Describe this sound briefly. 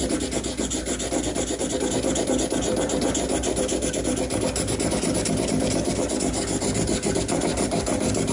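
Felt-tip marker scribbling rapidly back and forth on paper over a wooden table, colouring in a large area with steady strokes.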